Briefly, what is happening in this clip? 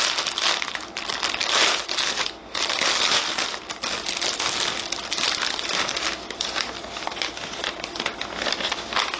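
Clear plastic bag crinkling as it is handled, with the small plastic packets of diamond painting drills inside rustling against each other.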